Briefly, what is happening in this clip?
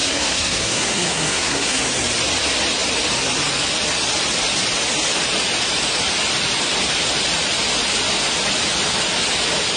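Heavy rain pouring down in a steady, dense wash of noise.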